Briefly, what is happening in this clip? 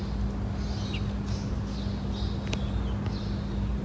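Young chickens peeping: many short, high cheeps in quick runs, coming and going, over a steady low hum.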